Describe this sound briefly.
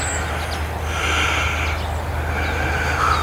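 Diesel locomotive of a coal train approaching, its low engine drone growing steadily louder.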